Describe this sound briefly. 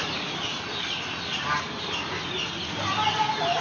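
Chickens clucking.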